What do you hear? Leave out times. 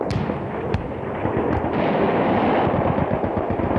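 Rapid automatic gunfire: a dense crackle of machine-gun shots.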